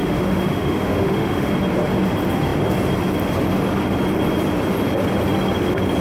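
Steady low mechanical hum and rumble of indoor building machinery, with a faint high whine held above it. A few light ticks come near the end.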